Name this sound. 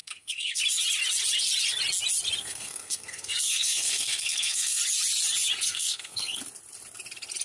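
budgerigar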